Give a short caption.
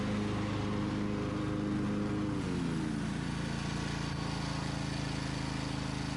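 Briggs & Stratton 20 hp V-twin engine of a Craftsman LT2000 lawn tractor running under way.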